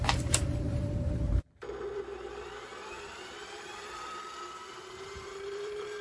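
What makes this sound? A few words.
chop saw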